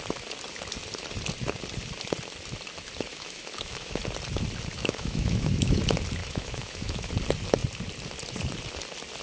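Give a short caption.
Rain falling on a wet path and puddle strewn with fallen leaves: a steady patter of many small drops and splashes.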